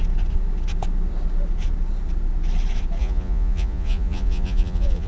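Graphite pencil scratching on drawing paper in quick, short sketching strokes, over a steady low hum.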